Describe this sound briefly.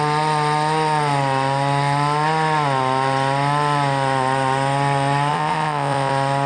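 Two-stroke chainsaw with a long bar running at high revs as it cuts through a large log, its engine note wavering slightly under the load.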